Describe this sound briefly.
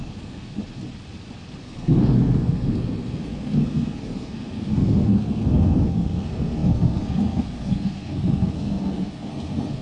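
Thunder rolling over steady rain.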